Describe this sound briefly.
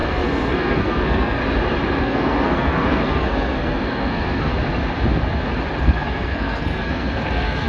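A train running past on the line.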